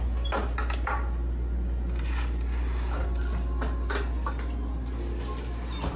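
Wooden floor loom being worked by hand: several irregular wooden knocks and clatters from its frame and parts, over a steady low hum.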